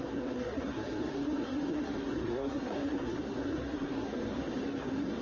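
Extraction fan running steadily with a constant hum.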